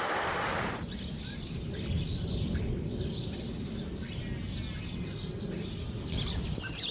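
Surf noise that cuts off suddenly about half a second in, giving way to small birds chirping in short high calls over a low steady rumble.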